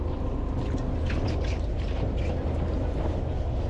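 Small fishing boat's engine running steadily with a low hum, with wind on the microphone and scattered short scuffs of a cloth wiping the deck.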